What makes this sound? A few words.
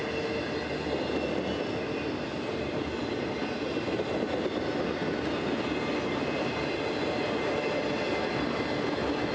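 freight train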